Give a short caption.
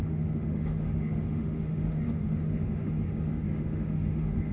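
Steady drone of a Boeing 737-800's CFM56-7B jet engines at taxi idle, heard inside the cabin as the airliner taxis, with a few low held hum tones.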